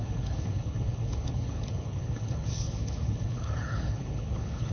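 Light handling of small paper and card pieces: a few faint clicks and a brief rustle, over a steady low hum.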